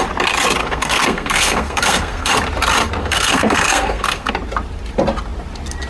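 Hands working the nuts off the windscreen bracket's bolts: a run of short rubbing, rasping strokes, about three a second, thinning out after about four seconds.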